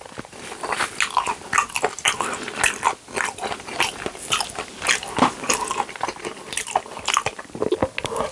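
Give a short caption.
Close-miked chewing of a mouthful of spaghetti in rose sauce: irregular wet smacks and clicks of the mouth and lips, going on without a break.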